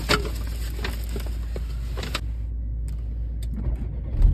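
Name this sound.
car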